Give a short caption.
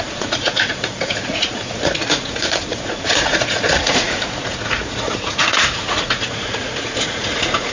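A cardboard trading-card box being opened by hand and its wrapped card packs handled: scattered crinkling, rustling and light knocks, a few louder ones along the way.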